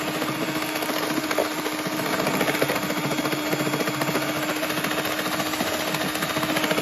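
Bosch electric hand mixer running steadily, its beaters whisking batter in a glass bowl: a constant motor hum with a dense rattling buzz.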